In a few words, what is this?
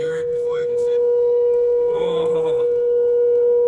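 sine tone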